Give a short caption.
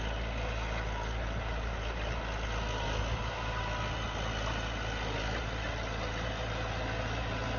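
Heavy earthmoving machine's diesel engine running steadily at a low, idle-like speed: a constant deep rumble with no revving.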